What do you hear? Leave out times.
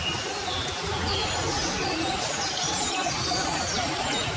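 Woodland songbirds singing, with many short, downward-sweeping chirps repeating throughout over a steady background hiss.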